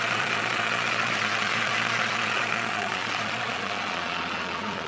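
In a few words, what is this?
diesel engine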